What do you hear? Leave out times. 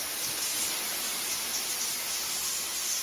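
Fire sprinkler heads spraying water, a steady hiss.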